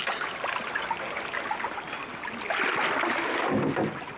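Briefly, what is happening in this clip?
Shallow river water rushing over stones.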